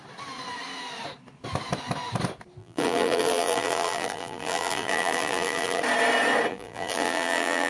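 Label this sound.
power tool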